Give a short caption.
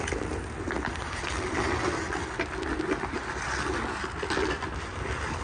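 Ice-hockey skate blades carving and scraping across outdoor rink ice in repeated strides and turns, with occasional sharp clicks.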